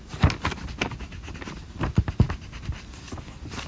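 Writing by hand on paper: irregular scratchy pen strokes and small taps, with a few louder knocks about two seconds in.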